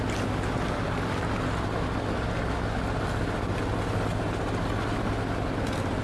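Steady low drone of a motorboat's engine out on the water, with a few light ticks over it.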